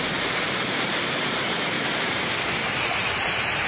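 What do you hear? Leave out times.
Fast-flowing floodwater rushing down a street in a steady, loud torrent.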